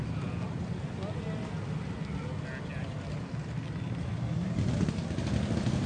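Bugatti Veyron's quad-turbo W16 engine running with a low, steady rumble as the car pulls slowly away, growing louder near the end.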